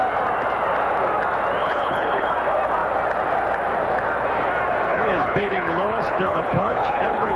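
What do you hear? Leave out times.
Boxing arena crowd: a steady din of many overlapping voices.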